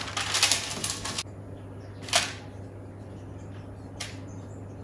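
A kitchen utensil scraping batter around a mixing bowl for about a second and a half, then two sharp knocks, the second fainter.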